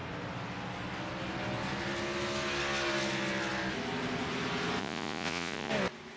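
A race car's engine running, growing steadily louder over about six seconds, then dropping sharply in pitch and cutting off abruptly near the end.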